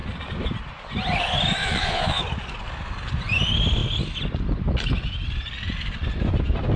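Arrma Granite 4x4 Mega RC truck's brushed electric motor whining, rising and falling in pitch twice as it speeds up and slows, over a low gusty rumble of wind and tyres on concrete, with a sharp tick about four and a half seconds in.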